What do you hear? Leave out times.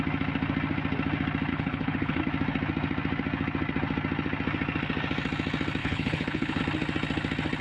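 Homemade engine-driven circular saw bench running steadily as its blade rips coconut wood, a constant engine hum under the dense hiss of the cut. The brighter cutting noise swells and eases a few times as timber is fed through.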